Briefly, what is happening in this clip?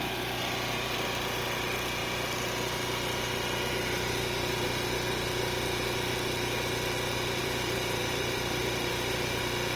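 Kohler 5EKD fuel-injected marine generator running steadily at constant speed with its soundproofing enclosure off.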